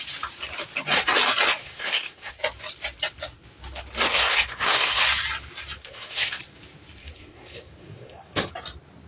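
A paper packet crinkling and rustling as it is handled and shaken out, with a stretch of dry powder pouring into a plastic basin about three and a half seconds in. A few small clicks follow near the end.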